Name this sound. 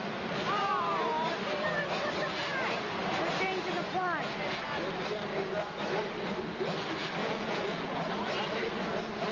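motocross bike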